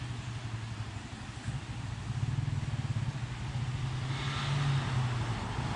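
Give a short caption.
Force Gurkha Extreme's diesel engine driving on a rough forest track, its note rising and falling in pitch.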